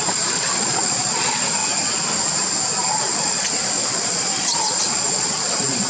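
Steady high-pitched drone of insects, two even tones held throughout. A few faint chirps, a click and a short squeak come through around the middle, and a brief low call comes near the end.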